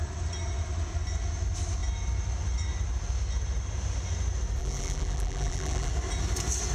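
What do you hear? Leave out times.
An approaching train's diesel locomotive blows its multi-chime air horn in two long blasts over the low engine rumble. After a sudden cut, CSX diesel locomotives pass close by with a steady low rumble and faint wheel clicks over the rails.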